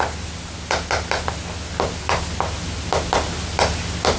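Chalk writing on a blackboard: a run of short, irregular taps and clicks as the chalk strikes the board, about three or four a second.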